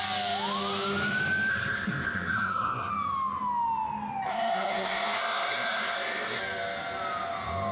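Fire engine siren wailing. Each cycle rises quickly, holds briefly, then slides slowly down, about two cycles here, over the low hum of traffic. It grows a little fainter as the truck drives away.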